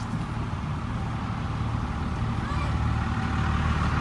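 Low, steady rumble of a motor vehicle engine running, growing louder near the end.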